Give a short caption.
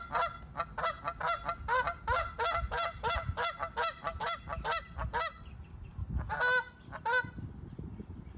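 Canada geese honking.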